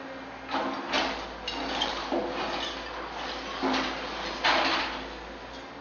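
Excavator bucket scraping and crashing into rubble and masonry during interior demolition, over the steady running of the machine's engine. A string of irregular scrapes and knocks comes from about half a second in, the loudest near the end, then it settles back to the engine.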